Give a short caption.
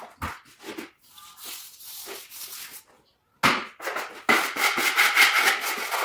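Wallpaper being smoothed onto a wall by hand: paper rustling and rubbing against the wall in uneven stretches, with a few sharp knocks.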